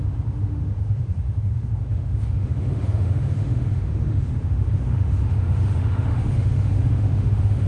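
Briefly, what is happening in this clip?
Motor vehicle riding slowly along a street: a loud, steady low rumble.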